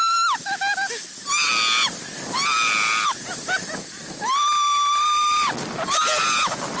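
People screaming as they slide down a snow hill on inner tubes: several high screams, the longest about four and a half seconds in, then a run of quick short yelps near the end, over a steady rushing noise.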